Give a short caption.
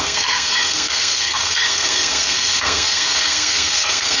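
Spatula stirring and scraping grated coconut and jaggery around a nonstick frying pan in repeated strokes, over a light steady sizzle of the mixture frying in ghee.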